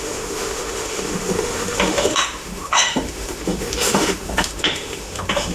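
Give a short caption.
Wooden spoon stirring keema and potato pieces in a metal pressure cooker, scraping and knocking against the pot's sides, over a steady low sizzle of the simmering mixture.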